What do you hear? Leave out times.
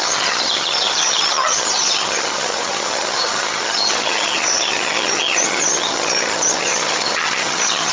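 Assorted birds calling and singing faintly in short high chirps, with a few lower calls.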